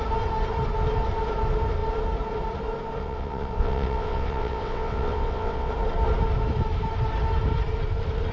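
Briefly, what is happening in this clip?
Electric bike motor whining steadily at a constant pitch while riding, over a heavy low rumble of wind on the microphone.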